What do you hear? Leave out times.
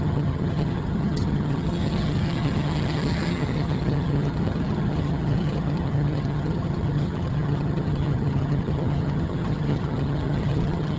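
Steady road and engine noise heard inside the cabin of a moving car.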